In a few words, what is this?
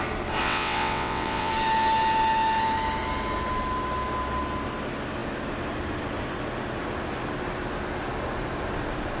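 rumble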